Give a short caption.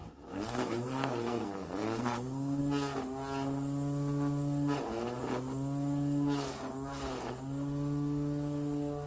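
Cordless electric grass trimmer running with a steady motor whine that dips in pitch now and then as it takes load in the grass, with short clicks of the cutting line striking.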